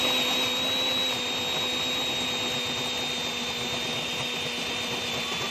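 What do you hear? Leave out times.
Electric drill boring a half-inch twist bit through a tractor's steel roll bar, enlarging a pilot hole.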